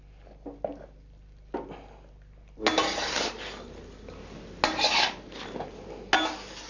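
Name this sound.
pan scraping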